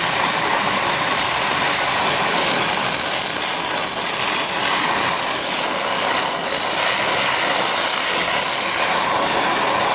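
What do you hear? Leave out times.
Oxy-fuel brazing torch flame hissing steadily as bronze brazing rod is melted onto a red-hot cast iron part.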